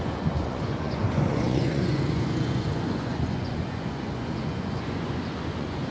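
Steady city street traffic noise. One vehicle's engine hum stands out briefly about one and a half seconds in.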